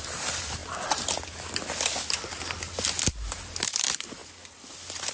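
Footsteps pushing through tall grass and dry brush, with stems rustling and twigs crackling. There is one sharp loud crack with a thump about three seconds in, then a few more cracks.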